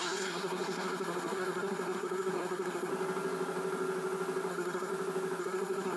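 Steady mechanical hum of a running motor, with a high hiss that stops under half a second in.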